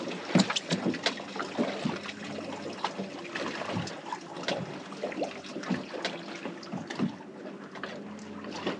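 Water lapping and slapping against the hull of a fishing boat sitting still, with light wind on the microphone and many small scattered knocks and clicks.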